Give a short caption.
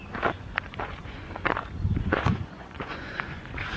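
Footsteps of a person walking in trainers along a path, a run of short, irregular steps.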